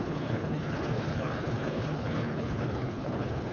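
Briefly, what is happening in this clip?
Many motocross bike engines running together at a starting gate: a loud, steady drone inside a large hall.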